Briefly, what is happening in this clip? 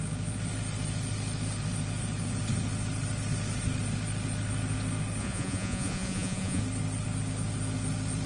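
Steady low mechanical drone, like a distant engine running, holding the same pitch throughout.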